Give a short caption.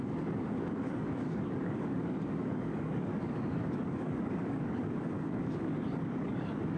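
Steady cabin noise inside an Airbus A320-200 airliner in flight: an even, deep roar of the jet engines and the air rushing past the fuselage, unchanging throughout.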